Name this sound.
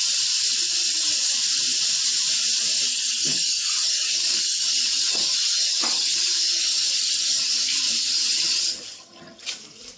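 water tap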